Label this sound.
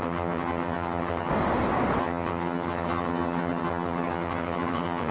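city ambience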